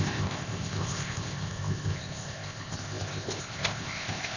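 A motor vehicle engine running close by, a steady low hum that slowly fades toward the end. A short click comes about three and a half seconds in.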